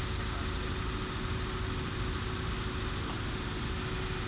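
Excavator's diesel engine running steadily as it works to pull a stuck truck out of the mud: a low rumble with a steady hum held at one pitch above it.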